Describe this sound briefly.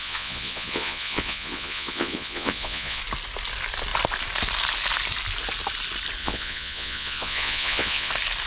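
Mudskippers frying in hot oil in a wok: a steady sizzle, with scattered clinks and scrapes of the spatula against the pan as the fish are turned.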